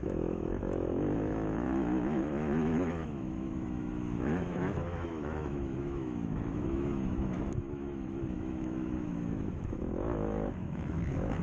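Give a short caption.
A racing engine driven hard, its pitch climbing and dropping over and over as it is run through the gears and lifted off between pulls.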